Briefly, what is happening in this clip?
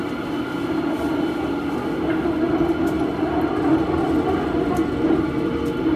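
Busan Metro Line 2 subway train running, heard from inside the car: a steady rumble from wheels and track, with a humming tone that rises slowly in pitch.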